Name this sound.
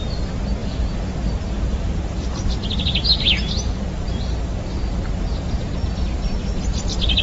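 bird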